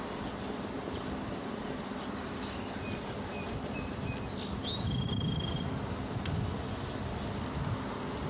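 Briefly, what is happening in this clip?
Axial SCX6 1/6-scale RC rock crawler's electric motor and geared drivetrain whining as it crawls up over rocks, with several louder surges of throttle.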